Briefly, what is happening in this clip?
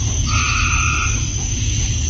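Frogs calling.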